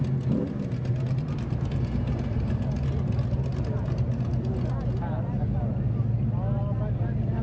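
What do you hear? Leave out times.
Engines of classic cars running as they crawl past at low speed, a steady deep drone, over the chatter of a crowd.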